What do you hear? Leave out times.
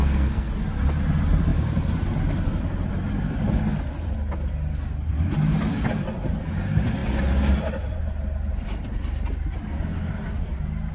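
Mitsubishi Pajero 4's 3.2-litre four-cylinder diesel engine running at low revs as the SUV creeps through deep snow.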